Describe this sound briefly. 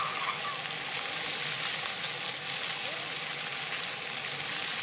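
Splash-pad fountain jets spraying and splattering onto wet paving, giving a steady hiss of water.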